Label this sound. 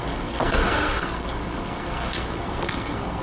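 rustling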